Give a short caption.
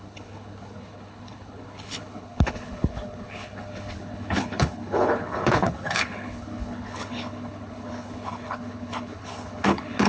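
Cables and plugs being handled at the back of a server tower: scattered clicks, knocks and rustling.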